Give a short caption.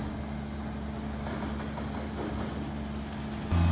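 Bobcat S450 skid-steer loader's diesel engine running steadily.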